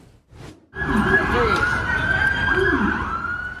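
Siren wailing over a steady rumble, starting about a second in, its high tone sliding slowly down.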